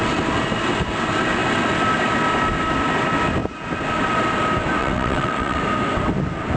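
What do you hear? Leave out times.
A train rolling past on the tracks below, a steady rumble of wheels on rails with a few thin, steady, high tones running over it.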